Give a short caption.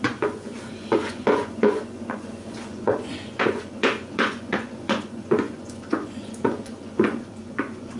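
A spoon scraping and knocking inside a plastic bowl as blended tomato and pepper puree is scraped out into a pot.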